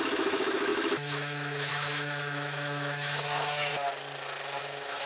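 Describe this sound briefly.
A DeWalt jigsaw running and cutting through a hollow-core door panel, its blade stroking rapidly.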